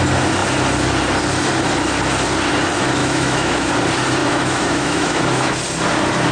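Steady machine noise of an automated ice-cream packing line: a continuous low hum under a broad hiss, with a few short regular pulses near the end.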